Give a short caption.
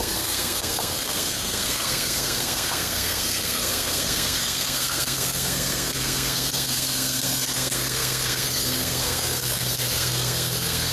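HO-scale slot cars running laps on a plastic track: a steady high whirring hiss of their small electric motors and pickups on the rails, with a few sharp clicks.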